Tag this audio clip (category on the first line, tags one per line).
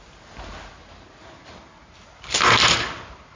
Sound effects > Objects / House appliances
indoors
room
rustling